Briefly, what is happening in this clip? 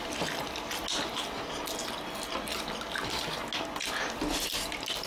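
Metal spoon and fork clicking and scraping against plates of biryani, in scattered irregular clinks throughout.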